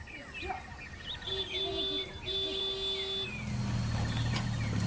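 Small birds chirping with short up-and-down calls and a few held notes. About three and a half seconds in, a steady low engine hum comes in.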